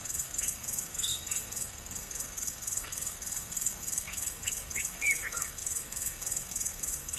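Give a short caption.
Insects chirring in a steady, rapid high pulse.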